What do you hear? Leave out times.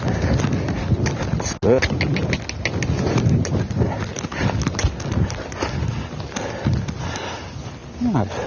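Hoofbeats of a young black mare trotting on soft sand arena footing: a running series of muffled thuds.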